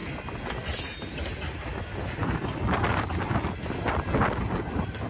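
Empty freight train of grain cars rolling past, wheels clacking over the rail joints over a steady low rumble.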